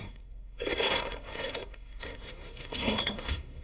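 Old glass jars and bottles being handled in a concrete bin: scraping and rustling of glass against the paper wrapping, then a sharp glass clink a little after three seconds in.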